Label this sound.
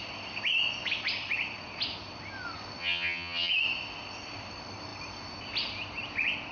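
bird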